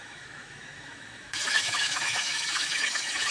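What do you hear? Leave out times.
Crumb-coated corn dogs deep-frying in hot oil.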